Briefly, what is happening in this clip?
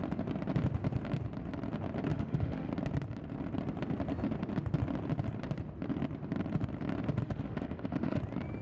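Fireworks display: a dense, continuous barrage of bangs and crackles, one burst running into the next without a pause.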